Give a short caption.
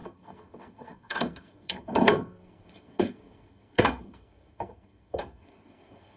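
Scattered metal clanks, knocks and scraping from tools and a milled metal workpiece being handled at a stopped lathe.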